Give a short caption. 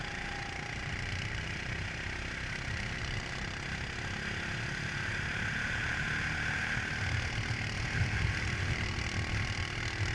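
Racing go-kart engine running hard under the onboard camera, its revs rising and falling slowly through the laps.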